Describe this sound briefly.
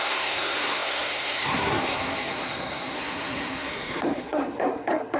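Corded electric drill running and boring into a wooden kitchen-cabinet panel.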